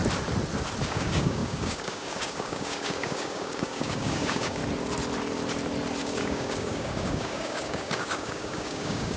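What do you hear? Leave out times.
Footsteps on a sandy path with traffic noise from a busy main road in the background.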